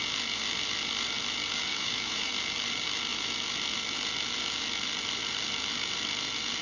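Battery-operated revolving bath brush running steadily: an even small-motor whir that holds unchanged throughout.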